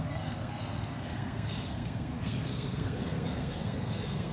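Baby macaque crying in high-pitched squeals: a short tonal squeal under a second in, then scratchier squeals around the middle. A steady low hum runs underneath.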